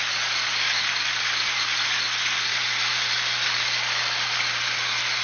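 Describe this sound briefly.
Battery-powered Thomas & Friends TrackMaster toy trains running on plastic track: a steady whir of small motors and gears with a constant rattle.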